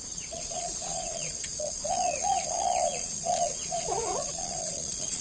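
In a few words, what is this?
kitten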